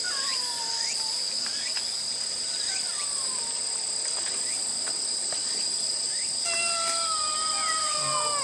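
Kittens meowing. A few short mews with falling pitch come in the first half, then a longer, louder meow of about two seconds starts around six seconds in. Under them runs a steady, high-pitched insect chorus.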